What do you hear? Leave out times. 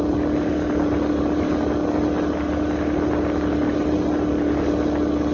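Bass boat's outboard motor running steadily at speed with a constant drone, over rushing water and wind on the microphone.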